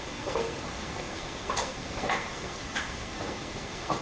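A cooking utensil tapping and scraping lightly against a pan as ribs are stirred in barbecue sauce: a few soft, irregular clicks.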